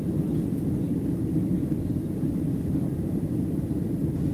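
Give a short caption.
Steady low cabin noise of a Boeing 737-700 in flight, heard from a seat over the wing: its CFM56-7B jet engines and the airflow past the fuselage, unchanging throughout.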